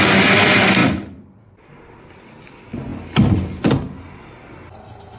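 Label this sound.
blender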